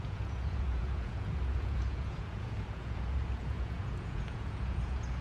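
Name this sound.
rain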